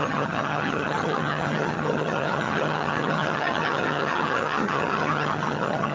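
Audience laughing, a dense crowd laugh that slowly dies down near the end.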